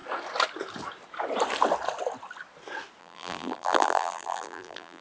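Irregular water splashes from a hooked Atlantic salmon grilse thrashing at the surface in shallow water as it is brought to the landing net.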